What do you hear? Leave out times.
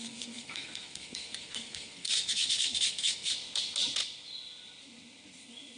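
Hand tapping the rim of a plastic fine-mesh sieve to sift cake flour.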